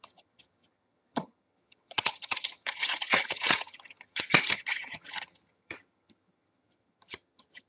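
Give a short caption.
Trading cards being handled on a glass tabletop: scattered light taps and clicks as cards are set down.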